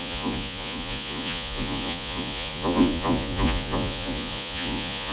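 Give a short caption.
Stir-fry sizzling steadily in a wok as it is stirred, with a utensil now and then knocking and scraping against the pan.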